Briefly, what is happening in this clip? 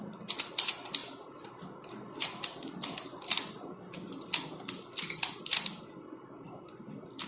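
Plastic Pyraminx puzzle being turned by hand.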